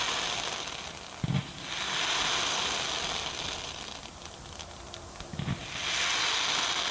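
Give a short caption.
The last shots of a Kometa P7963 Nowa Fundlandia firework cake (130 shots, 1.2-inch).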